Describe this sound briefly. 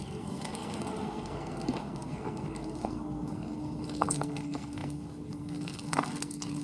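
Small metal charms and dangles clinking together as they are handled, with a few sharp clicks.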